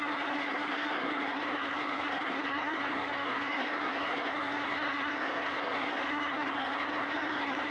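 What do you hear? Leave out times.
A motorboat's engine running steadily as the boat travels across open water, heard from on board.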